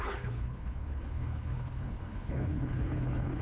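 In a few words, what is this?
car and motorcycle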